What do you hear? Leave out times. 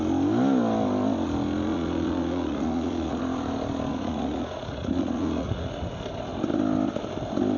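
Enduro dirt bike engine revving up and down over and over as the throttle is worked on a rough, rocky climb.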